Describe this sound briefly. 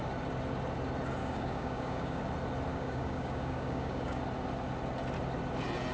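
Heavy truck diesel engine idling steadily, an even low hum with no revving.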